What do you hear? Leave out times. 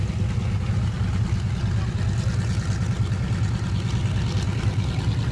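Boeing B-29 Superfortress's four Wright R-3350 radial engines running at low taxi power: a loud, steady, deep drone with a fast, rough pulse.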